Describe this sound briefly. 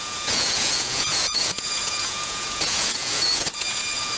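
Table saw running and ripping 3/4-inch plywood, a steady whine and hiss of blade and motor with a few sharp knocks from the wood.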